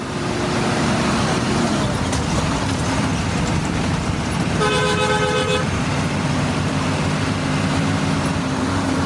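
Intercity bus's diesel engine running hard, heard from the driver's cab, its note dropping about one and a half seconds in and then building again. A two-note horn blasts once for about a second about four and a half seconds in.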